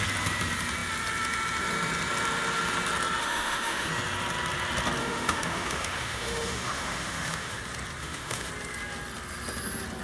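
Freshly serviced TYCO HO-scale Burlington diesel locomotive with its MU-2 motor, running and pulling its train around the track: a steady motor whir with faint whining tones and a few scattered clicks.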